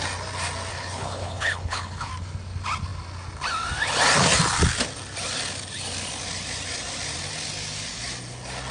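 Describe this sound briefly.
Arrma Typhon 6S 1/8-scale electric RC buggy running on a 4S LiPo: its brushless motor whines up and down as it accelerates and its tyres tear through grass and over concrete.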